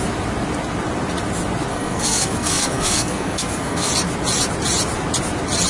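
Marker pen writing: a run of short, scratchy strokes of the felt tip as digits and commas are drawn one after another, with a pause of about two seconds near the start.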